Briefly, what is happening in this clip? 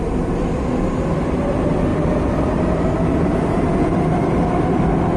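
Madrid Metro train pulling out of an underground station: wheels running on the rails and the electric traction motors whining, the whine rising in pitch as the train accelerates away.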